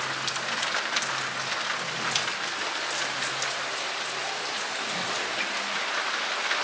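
Heavy rain pouring down: a steady hiss with many separate drops ticking close by.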